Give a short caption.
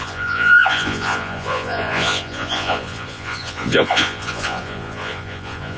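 A dog giving a few short, high-pitched calls that bend up and down in pitch.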